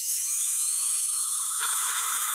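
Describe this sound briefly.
Dental handpiece with an ultra-fine diamond bur, contouring porcelain veneers.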